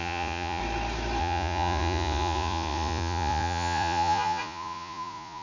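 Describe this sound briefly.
Heavy diesel trucks passing close on a climb.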